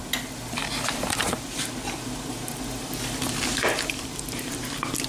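A plastic ladle stirring chayote and chicken in a pot of boiling broth, knocking sharply against the pot a handful of times over a steady bubbling hiss.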